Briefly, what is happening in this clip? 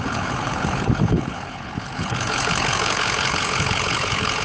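2006 Ford F450 Super Duty's 6.0L V8 turbo-diesel engine idling steadily.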